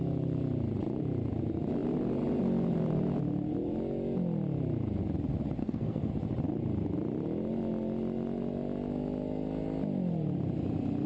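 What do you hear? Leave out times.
Kawasaki ER-6 motorcycle's 649 cc parallel-twin engine under way.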